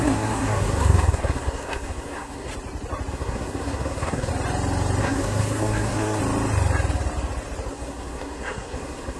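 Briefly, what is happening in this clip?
A motor vehicle engine running with a steady hum.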